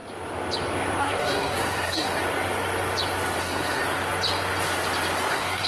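Juvenile Eurasian tree sparrow chirping: six short, high, falling chirps, about one a second, over a steady background rumble.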